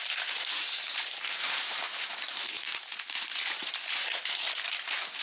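Christmas wrapping paper being torn and crinkled by hand as a gift box is unwrapped: a continuous run of rustling and small ripping sounds.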